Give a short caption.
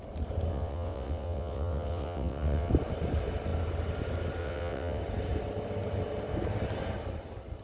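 John Deere wheel loader's diesel engine working as it pushes snow with its bucket and lifts it onto a pile.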